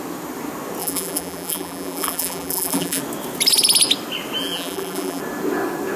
Canary Moving In Cage
Recorded a canary using a lapel mic on the cage
cage, canary, field-recording